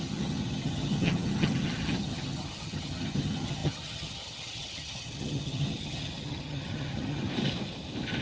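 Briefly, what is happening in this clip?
Skis sliding on groomed snow with a steady hiss.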